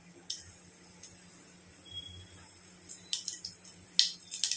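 Mustard seeds crackling in hot oil in a pot: faint, scattered pops that come more often near the end. This is the cue that the tempering oil is hot enough for the cumin to go in.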